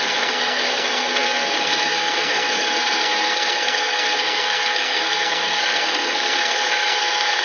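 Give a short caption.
Large metal lathe running steadily, with a steady gear whine over a continuous hiss.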